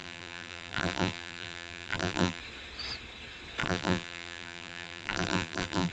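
Sharp clicks of a computer keyboard and mouse, in four short clusters of two to five clicks each.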